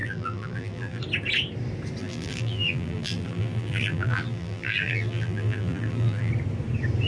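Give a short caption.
Budgerigars chirping.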